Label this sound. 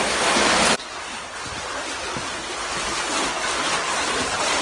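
water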